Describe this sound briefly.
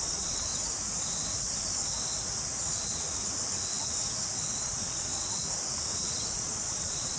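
Insect chorus.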